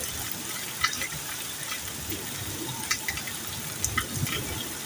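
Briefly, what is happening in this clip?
Steady rain falling, with many scattered drips and small splashes ticking over an uneven low rumble.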